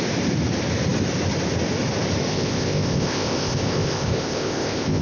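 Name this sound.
ocean waves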